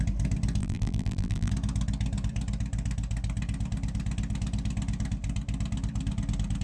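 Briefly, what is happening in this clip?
2006 Harley-Davidson Road King's fuel-injected Twin Cam 88 V-twin idling steadily through fishtail mufflers, settled down off its fast idle.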